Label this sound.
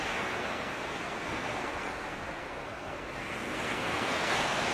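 waves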